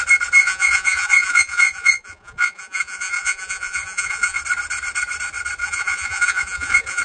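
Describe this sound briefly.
Small needle file rasping rapidly back and forth in a square hole in an earthing blank plate held in a vise, taking out a little material so the fitting sits flush.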